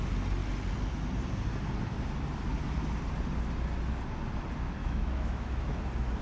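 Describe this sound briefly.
Street traffic: a truck and cars driving past, with a low engine rumble over a steady wash of road noise.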